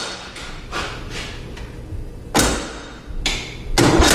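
Riding mower's electric starter trying to crank the engine without catching: it whirs and winds down, a sharp clank about halfway through, then it whirs again near the end. The starter is failing against a broken ring gear on the flywheel.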